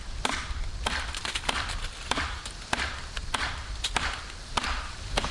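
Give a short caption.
Mini parang (a short machete) chopping into a thick fallen hickory log.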